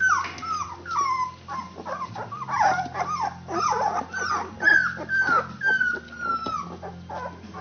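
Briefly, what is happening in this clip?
A litter of two-and-a-half-week-old Labradoodle puppies squeaking and whimpering without pause: many short, high calls that slide down in pitch, overlapping one another.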